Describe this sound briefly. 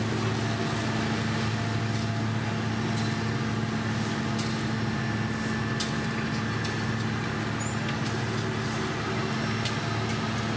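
Diesel engines of road-paving machinery, an asphalt paver fed by a dump truck, running steadily with a constant low hum and a few faint clicks and knocks.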